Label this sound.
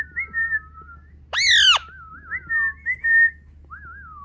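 parakeet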